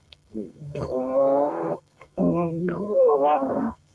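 A person's wordless moaning: two drawn-out, wavering cries, the second starting about halfway through.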